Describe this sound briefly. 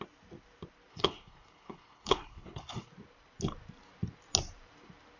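Slime ASMR.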